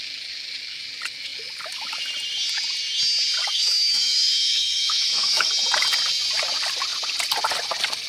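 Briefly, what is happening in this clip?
Shallow stream water trickling and sloshing as hands grope and splash through it, with irregular small splashes, over a steady high-pitched background hiss.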